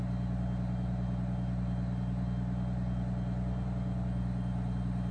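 Bus engine idling steadily, freshly started and still warming up.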